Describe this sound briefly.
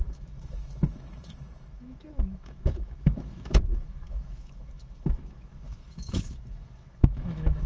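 Aerial fireworks display: a run of about a dozen sharp, irregularly spaced bangs and pops over a steady low rumble.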